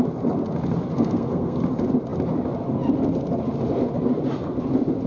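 Shizuoka Railway 1000 series electric train running, a steady low rumble of wheels on the track heard from inside the car. The sound cuts off suddenly at the very end.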